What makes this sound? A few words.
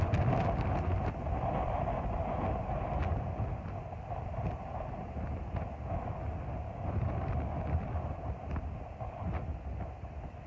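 wind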